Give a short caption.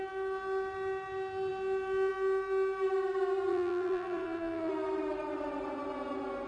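Air-raid siren wailing.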